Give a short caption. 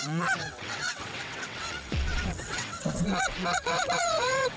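A big flock of Canada geese honking in a dense, loud din.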